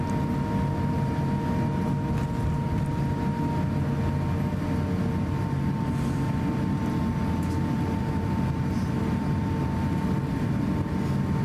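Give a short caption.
Cabin noise of an Airbus A350-900 taxiing, with its Rolls-Royce Trent XWB engines near idle: a steady low rumble with a faint steady whine, heard from a window seat.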